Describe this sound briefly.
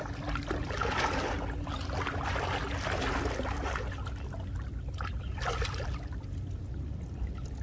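Water splashing and sloshing as a person wades in shallow floodwater and handles a mesh net fish trap.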